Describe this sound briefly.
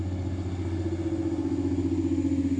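A TransPennine Express Class 185 diesel multiple unit running close past along the platform, its underfloor diesel engines droning loudly and steadily.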